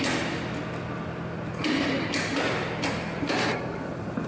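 Metallic clicks and clunks, about five in all, as the drill head of a MAS VRM 50 radial drilling machine is worked by hand at its levers and moved along the arm, over a low steady hum.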